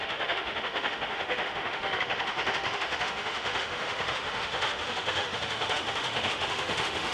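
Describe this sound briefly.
Unrebuilt Bulleid light Pacific steam locomotive 34070 'Manston' working a passenger train, growing louder as it approaches.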